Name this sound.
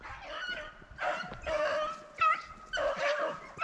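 beagle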